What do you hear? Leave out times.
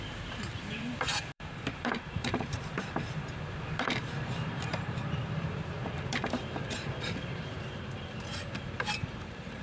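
A cleaver and a knife chopping raw chicken feet on a thick wooden chopping block, trimming off the claw tips: a rapid, irregular run of sharp chops from two cutters at once.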